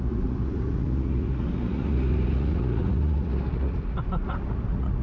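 Turbocharged 5.4 L Triton V8 of a 2003 Ford F-150, heard from inside the cab, pulling with rising revs, then lifting off about two and a half seconds in with a rapid fluttering chatter from the turbo's blow-off valve. The owner cannot explain the flutter.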